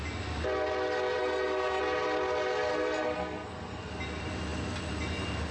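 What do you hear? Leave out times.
CSX freight train's diesel locomotives rumbling steadily as they approach.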